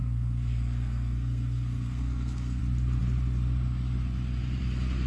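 An engine or motor running steadily with a low, even hum.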